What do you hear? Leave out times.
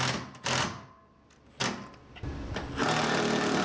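Cordless impact driver hammering as it drives screws fastening a metal bed rack to a pickup's bed rail.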